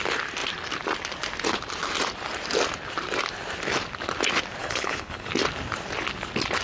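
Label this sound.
footsteps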